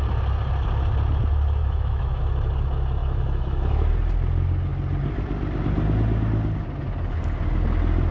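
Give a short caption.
Semi truck's diesel engine idling.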